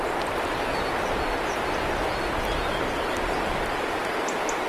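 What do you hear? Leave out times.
Outdoor mountain ambience.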